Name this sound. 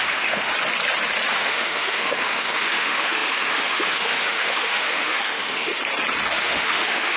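stream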